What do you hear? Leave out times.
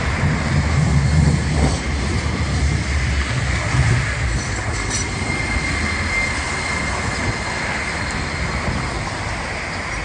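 Street traffic at a city tram crossing.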